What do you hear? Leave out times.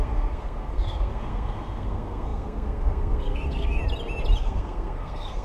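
Small birds chirping in short calls over a low background rumble.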